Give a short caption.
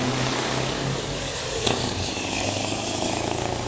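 Scania V8 truck engine with open exhaust pipes, running with a deep, steady note as the tractor unit drives past.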